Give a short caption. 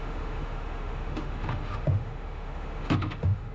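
Heavy steel bow shackles clanking against one another as they are pulled out of a tow truck's side compartment: a handful of separate sharp metal knocks.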